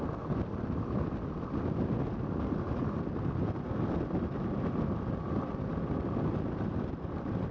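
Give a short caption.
Yamaha Fazer 250's single-cylinder engine running steadily at highway cruising speed, mixed with wind rushing over the microphone.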